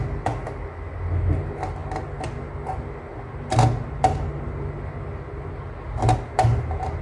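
A few faint, sharp metallic clicks, several in pairs a few seconds apart: pliers working the nut that locks the pulley on a Tesco BM1333 bread maker's belt drive as it is tightened.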